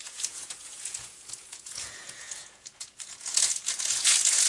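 Clear plastic wrapper of a scrapbook paper pad crinkling as the pad is handled and turned over, with a louder spell of rustling near the end.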